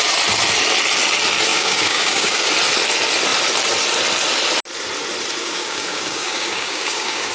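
Sliced tomatoes sizzling in hot oil with fried onion and garlic in a kadhai. The sizzle cuts off sharply about four and a half seconds in, then carries on a little quieter.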